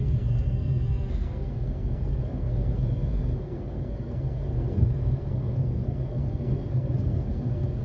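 Steady low rumble of a moving car's engine and tyres, heard from inside the cabin while driving at town speed.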